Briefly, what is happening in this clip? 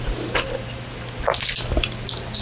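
Close-miked eating sounds of a person chewing pork belly adobo and rice eaten by hand: a steady run of wet chewing and lip-smacking clicks, with a few louder, longer bites or slurps scattered through.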